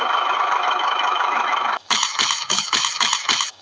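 A steady hiss, then from about halfway a handsaw cutting wood in rapid rasping strokes, about five a second, with a short break near the end.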